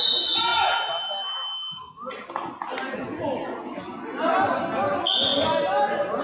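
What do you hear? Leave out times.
Spectators' voices and chatter echoing in a gymnasium.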